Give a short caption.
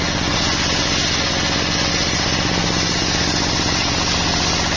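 Horizontal single-cylinder diesel engine running steadily, driving the large circular saw blade of a portable sawmill.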